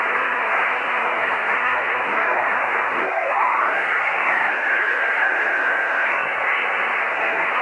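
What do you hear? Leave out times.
Shortwave amateur radio receiver's audio: steady band hiss with whistling tones sliding up and down as the tuning is swept.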